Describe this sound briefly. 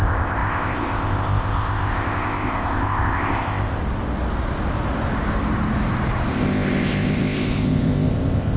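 Steady low rumble of road and wind noise from a car driving a mountain road.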